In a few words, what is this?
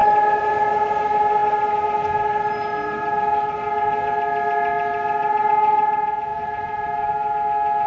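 siren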